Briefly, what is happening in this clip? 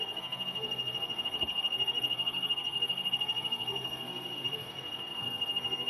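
MHF300L machine running with its shaft turning, giving off one steady high-pitched whine at a fixed pitch.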